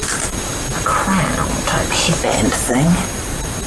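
A woman speaking very quietly, almost in a whisper, with faint rustling from a small toy accessory in her hands.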